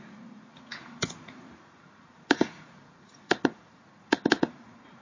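About seven sharp clicks from a computer mouse and keyboard as design software is worked, single and in quick pairs.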